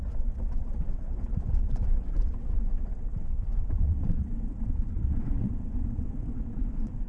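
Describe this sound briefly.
Trek Roscoe 6 hardtail mountain bike rolling along a wooden boardwalk: a steady low rumble of tyres on the planks, with the odd short clatter from the bike.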